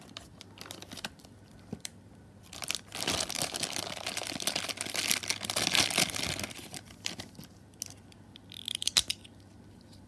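Thin clear plastic bag crinkling and tearing as it is opened and a small plastic toy figure is worked out of it. The crinkling comes in irregular bursts, busiest a few seconds in, with a few sharp clicks later on.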